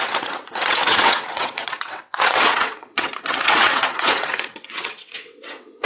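Anti-static plastic bag crinkling and rustling in irregular bursts as a graphics card is worked out of it, thinning out near the end.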